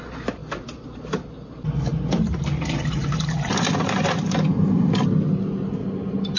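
Keurig single-serve coffee maker brewing: a few clicks as the mug goes in and the machine is started, then a steady pump hum with coffee streaming into the mug. More clicks come near the end.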